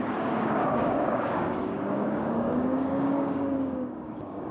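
Toyota GR Supra sports car driven hard on a circuit, its engine running under load with the pitch rising over a couple of seconds, then dropping away briefly as the car pulls off through the corner.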